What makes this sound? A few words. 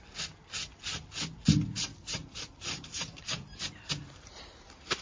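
cloth wiping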